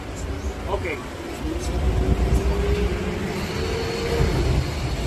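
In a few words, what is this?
vehicle engine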